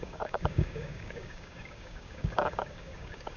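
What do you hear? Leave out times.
Underwater scuba sound heard through a camera housing.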